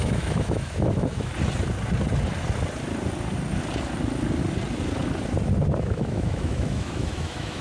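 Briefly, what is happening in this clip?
Airbus H135 helicopter hovering low and touching down, with gusty rumbling from the rotor downwash.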